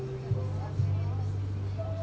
Bratislava, Ružinov, Slovenská republika - Miletička
Soleado, celé pečené